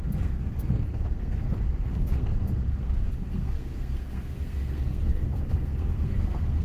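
Car driving slowly over a rough, broken road surface: a steady low rumble of engine and tyres with faint scattered knocks.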